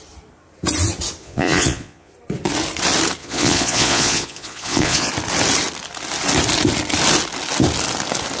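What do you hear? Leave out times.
Plastic polybags around folded t-shirts crinkling as they are handled and shifted in a cardboard box, in uneven spurts with a few short pauses and occasional soft knocks.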